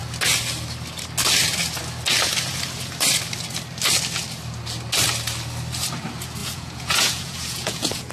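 Walnut tree branches struck and beaten to knock the nuts down: a series of about nine sharp swishing hits through the leaves, roughly one a second, the last two close together near the end.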